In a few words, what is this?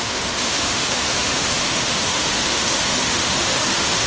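rain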